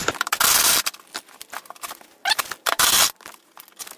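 Hook-and-loop (Velcro) strips on a snowmobile's vinyl seat cover being torn apart in two short, scratchy rips, about two seconds apart, with small rustles between them.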